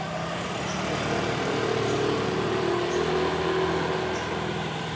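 Small motorcycle engine running as it goes by, swelling soon after the start, holding through the middle and easing off near the end.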